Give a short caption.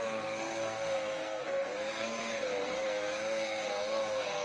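Small engine on a handlebar-steered ride-on vehicle, running hard at high revs, its pitch wavering up and down as the throttle is worked.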